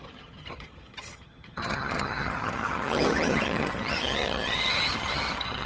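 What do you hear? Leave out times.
Brushless RC monster truck making high-speed passes: its electric motor whine climbs in pitch as it accelerates.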